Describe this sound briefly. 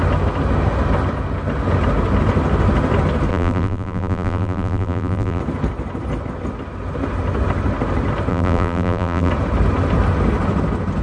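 Milling machine running.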